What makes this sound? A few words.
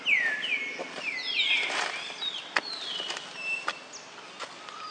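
bird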